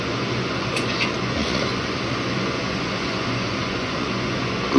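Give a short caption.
A man drinking malt liquor straight from a 40-ounce bottle: quiet swallowing and liquid sounds.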